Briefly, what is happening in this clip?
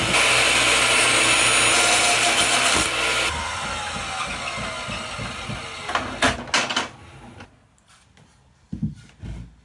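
Table saw ripping a bamboo floor board.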